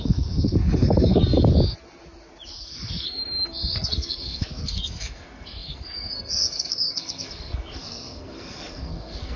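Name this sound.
bird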